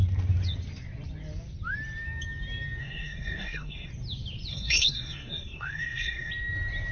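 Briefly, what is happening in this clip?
Caged songbirds chirping.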